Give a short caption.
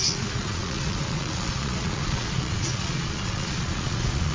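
Lovebirds in an aviary giving several short, high chirps now and then over a steady low rumble.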